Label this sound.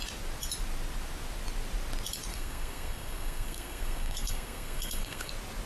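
computer mouse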